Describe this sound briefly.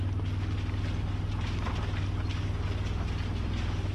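Can-Am Maverick side-by-side's engine running at a steady low drone while driving slowly along a rough, wet dirt trail, heard from on board, with faint knocks and rattles over the rocky ground.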